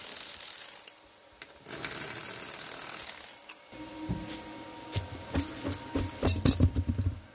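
Cordless ratcheting wrench (Milwaukee M12) spinning off 17 mm lug nuts on a car wheel. Its motor whines in two runs of about a second and a half each, with a short pause between. Softer clicks and rattles follow as the loosened nuts and socket are handled.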